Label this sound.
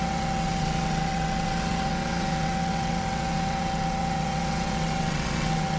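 tractor engine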